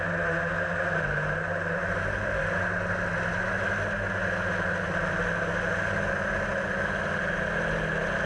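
A drone's electric motors and propellers running steadily, heard close up from its onboard camera: a constant buzzing hum whose pitch drifts slightly as the motors adjust speed.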